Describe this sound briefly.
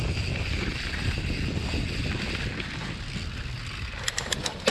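Mountain bike rolling fast down a dirt trail.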